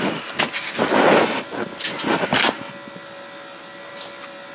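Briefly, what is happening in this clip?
Plastic DVD cases being handled and opened: irregular clicks, knocks and short scraping rustles as the cases are picked up, flipped and knocked against each other.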